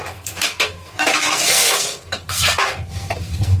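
Knitting-machine carriage pushed across the metal needle bed, knitting a row: a clattering, rattling slide of the needles, loudest about a second in, with scattered clicks.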